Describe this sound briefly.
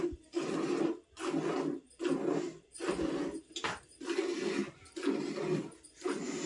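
Hand milking into a steel pail.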